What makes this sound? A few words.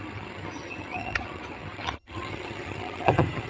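bamboo pole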